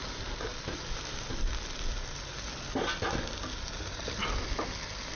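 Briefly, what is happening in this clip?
Tailor fillets and sliced mushrooms sizzling in butter in a non-stick frying pan, with a plastic spatula scraping and tapping against the pan now and then.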